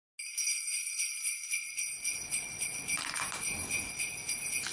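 Sleigh bells jingling in a steady pulsing shake, starting just after the opening silence. A couple of sharp clicks cut through about three seconds in.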